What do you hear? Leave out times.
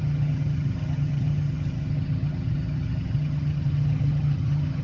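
Suzuki Carry DA63T mini truck's three-cylinder engine idling steadily through an aftermarket exhaust, a low, even pulse throughout.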